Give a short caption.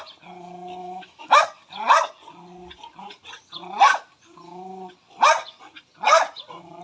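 Dogs barking and yipping in play, about ten sharp barks spaced irregularly, with lower, drawn-out vocal sounds between them.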